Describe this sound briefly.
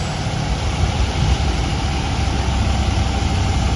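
A steady hiss of water spraying from a sheared fire hydrant over the low running of a fire engine.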